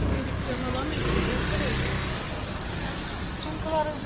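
Street ambience of a busy pedestrian square: passersby talking near the microphone over a low rumble, which eases about two and a half seconds in.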